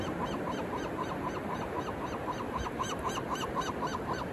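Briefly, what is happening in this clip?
Seagulls squawking in long runs of rapid, repeated calls over the steady wash of ocean surf.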